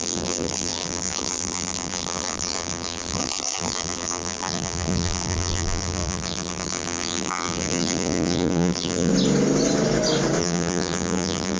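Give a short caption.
Alaskan malamute panting close to the microphone, with scattered crackles and clicks over a steady hiss.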